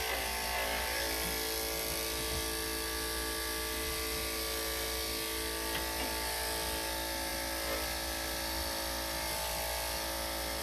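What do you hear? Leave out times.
Electric dog clippers fitted with a #7 blade running, a steady electric hum as they shave through a small dog's coat.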